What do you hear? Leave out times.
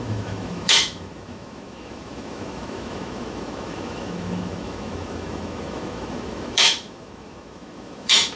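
Five sharp clicks from the switches of a Gaggia Classic espresso machine being cycled to get its pump to kick on and fill the empty boiler.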